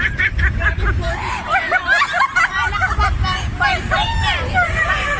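Many voices shouting and talking over one another, the riders and onlookers of a spinning amusement ride, with a low rumble underneath.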